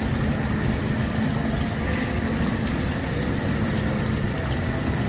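Steady rushing of a small flooded, muddy stream flowing past the bank, an even noise heaviest in the low end.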